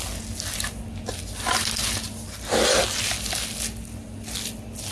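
A metal spoon stirring and scraping a thick, moist kabab mixture of shredded chicken, mashed chana dal and egg in a metal pot: soft squishy strokes, with one louder stroke about three seconds in. A low steady hum runs underneath.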